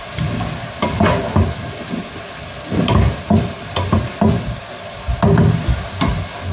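Wooden spatula stirring and tossing bean sprouts and vegetables in a frying pan, with irregular scrapes and knocks against the pan, and the stir-fry sizzling underneath.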